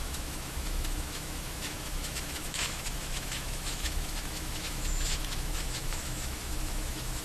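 Scattered soft crunches and rustles in snowy woods over a steady low rumble, one crunch louder about three seconds in, with a brief thin high squeak about five seconds in.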